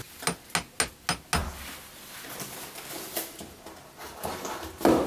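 Hammer striking a tiled wall five times in quick succession, about four blows a second, followed by quieter handling sounds and a single louder knock near the end.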